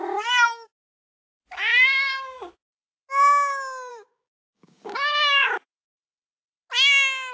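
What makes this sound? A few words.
cat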